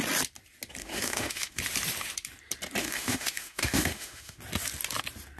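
Box cutter slitting the packing tape along a cardboard box, then the taped flaps torn apart and folded open, with tape tearing and cardboard scraping and crinkling in short bursts.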